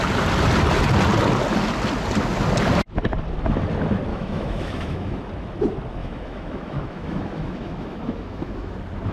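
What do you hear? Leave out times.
Sea surf surging and washing over shoreline rocks, with wind buffeting the microphone. The rush swells louder several times.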